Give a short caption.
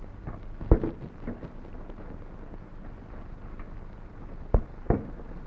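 Soft pizza dough being kneaded by hand on a floured table, with three dull thumps against the table.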